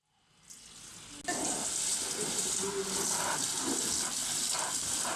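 Water from a garden hose spraying into an inflatable paddling pool: a steady spattering noise that sets in abruptly about a second in, after a near-silent start.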